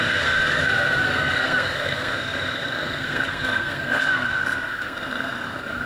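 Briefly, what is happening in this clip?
Dirt bike engine revving up and down under hard riding.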